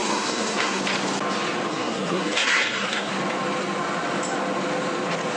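Metal clanks and knocks as cast aluminium slabs and their steel moulds are handled, over a steady machine hum. The loudest clank comes about two and a half seconds in.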